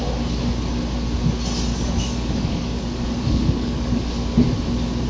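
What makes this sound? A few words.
parrot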